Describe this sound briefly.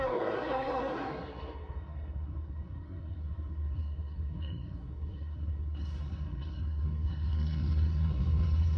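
Approaching BNSF freight diesel locomotive's multi-note air horn blowing a series of long blasts with a short one among them, the pattern sounded for a grade crossing.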